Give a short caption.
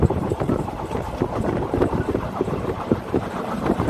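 Express passenger train running along the line, heard from inside a coach: wheels rattling over the track with wind rushing past.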